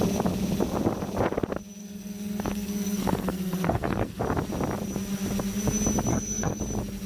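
Tricopter's three SunnySky 1400KV brushless motors and propellers buzzing steadily in flight, picked up by the onboard camera with gusts of wind buffeting the microphone. The sound dips briefly about one and a half seconds in.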